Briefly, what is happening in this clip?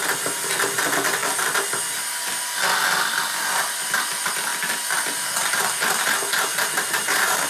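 Electric hand mixer whipping cold milk and whipped-cream powder in a jug: the motor runs steadily while the beaters rattle irregularly against the jug.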